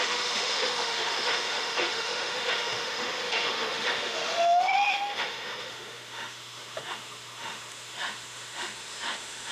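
Steam locomotive: steam hissing with clanks, a short rising whistle blast about four and a half seconds in, then quieter with a regular beat about twice a second.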